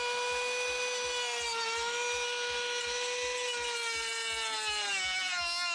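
Small high-speed electric power tool running with a loud, steady whine. The pitch dips slightly about one and a half seconds in, then drops over the last second or so as the tool slows.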